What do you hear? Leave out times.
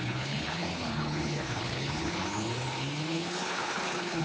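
Turbocharged Toyota engine in a rock buggy revving up and down in repeated blips under load on a rock climb.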